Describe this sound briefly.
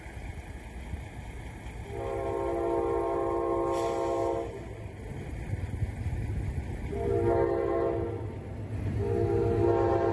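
Amtrak GE P42DC diesel locomotive sounding its air horn for the grade crossing.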